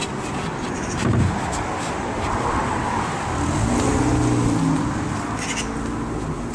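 A hard knock about a second in as the hinged plywood bed panel is moved, then the low hum of a passing car that swells and fades around the middle.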